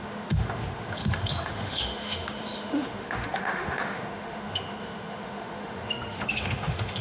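Table tennis doubles rally: a plastic ball clicking sharply off rubber-faced rackets and the table, with a couple of heavier thumps from footwork and short high squeaks of shoes on the court floor. After a short lull, fresh clicks near the end as the next point is served.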